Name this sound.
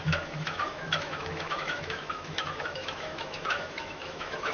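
background noise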